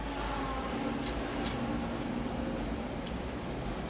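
Steady low background hum with a few short, light clicks scattered through, the sharpest a little after three seconds in.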